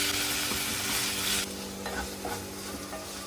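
Chopped vegetables sizzling in a non-stick kadai as a wooden spatula stirs them. About halfway through the sizzle drops away, leaving scattered scrapes and light taps of the spatula against the pan.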